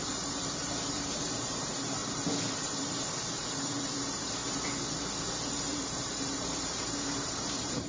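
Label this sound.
water faucet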